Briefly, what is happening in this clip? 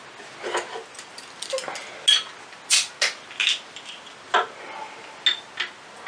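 Bottle opener levering the metal crown cap off a glass beer bottle.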